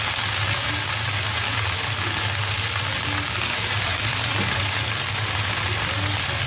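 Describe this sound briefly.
Oil sizzling in a steel pot under a fresh heap of red amaranth leaves, with garlic, onion and green chilli frying beneath: a steady hiss over a low steady hum.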